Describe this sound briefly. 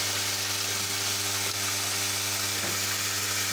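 Automated clamping and screwing assembly machine running: a steady electric hum with a hiss on top and a few light clicks.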